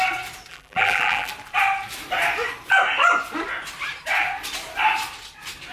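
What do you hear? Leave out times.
Dogs whining and yelping: a quick, unbroken series of short high calls.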